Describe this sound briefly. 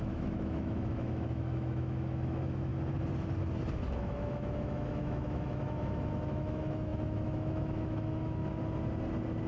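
Volvo B7TL double-decker bus's 7-litre Volvo D7 diesel and drivetrain heard from inside, over the drone of its loud cooling fan.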